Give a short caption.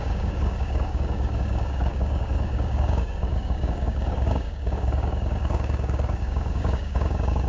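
Harley-Davidson Dyna's 124ci S&S V-twin engine running at low speed with a steady low note while the bike rolls slowly and comes to a stop.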